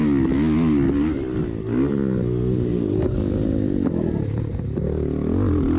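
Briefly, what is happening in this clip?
Motocross bike engine heard from onboard, revving hard with its pitch climbing and dropping again and again as the rider accelerates, shifts and rolls off around the dirt track.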